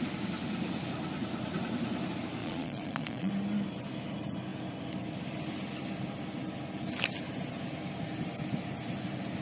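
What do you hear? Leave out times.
Tanker Petro Ocean XI's engine running with a steady low rumble as the ship comes alongside the quay.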